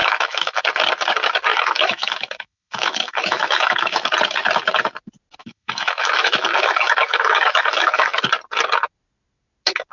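A handful of freshly painted beads rattling and rolling around inside a paper bowl as it is shaken, in three bouts of fast clicking with short pauses between them. The shaking knocks the excess wet paint off the beads.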